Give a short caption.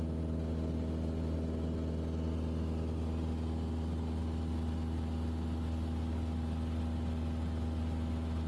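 Single-engine Cessna's piston engine and propeller running steadily in level flight, heard from inside the cabin as an even, unchanging drone.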